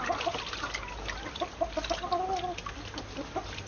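Chicken clucking: a few short notes at the start, then a quick run of clucks about one and a half seconds in that ends in one longer drawn-out note. Light splashing and clicks of hands working pig stomach in a steel bowl of water lie underneath.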